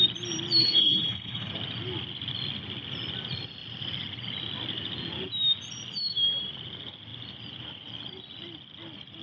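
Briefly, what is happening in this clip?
Night ambience: a steady high insect drone, like crickets, with short repeated bird chirps and low repeated calls.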